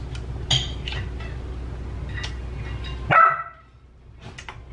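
A dog gives one short, sharp bark about three seconds in, over faint clinks of a spoon and dishes.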